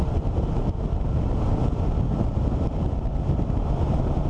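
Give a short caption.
A vehicle's engine running under way, with heavy wind rumble on the microphone. The engine note rises and falls as it climbs and slows through the bends.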